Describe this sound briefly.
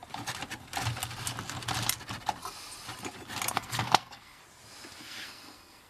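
Irregular clicks and light metallic rattles of hands working the wiring and speedometer loose behind a VW Beetle's dashboard.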